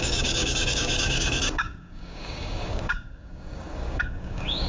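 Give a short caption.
Handheld wooden turkey call worked by a hunter to get gobblers to answer.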